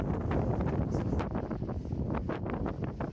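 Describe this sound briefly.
Gusting wind buffeting the microphone over the running engine of a small passenger ferry.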